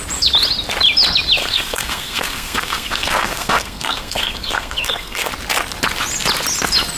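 Footsteps on a gravel path, about two to three steps a second, with birds chirping in the background.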